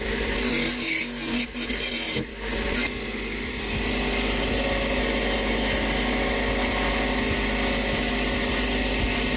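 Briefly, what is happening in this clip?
Bench grinder with a wire wheel scratching against a rusty steel bayonet scabbard in uneven rasping strokes.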